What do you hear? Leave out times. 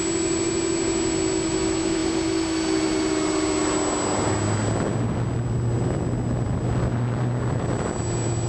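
TBS Discovery Pro quadcopter's electric motors and propellers, recorded from the camera on the aircraft, giving a steady whine that wavers slightly in pitch over wind rush. A thin, constant high tone sits above it.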